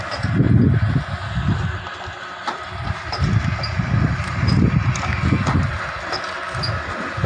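Twin-die paper dona (bowl) making machine, driven by a 1 HP electric motor and belt pulleys, running steadily: a continuous whir with a low pulsing about twice a second as the dies press, plus light ticks and a few sharp clicks.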